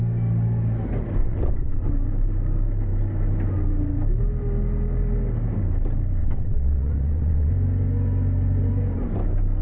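New Holland B95B backhoe loader's diesel engine working under load, its pitch dipping and rising again several times as the hydraulics are worked. A few short clanks sound over it.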